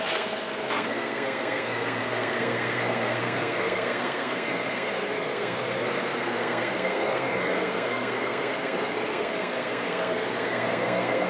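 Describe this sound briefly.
Dyson Cinetic Big Ball upright vacuum cleaner running as it is pushed back and forth over carpet: a steady motor whine over rushing air.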